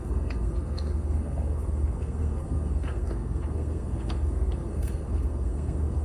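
A person biting and chewing a sauced chicken wing close to the microphone: scattered small wet clicks and smacks over a steady low hum.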